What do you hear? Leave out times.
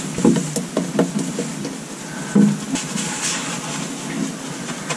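Paintbrush dabbing and stroking wet epoxy into fiberglass cloth laid over plywood: an irregular soft, wet patter of brush strokes.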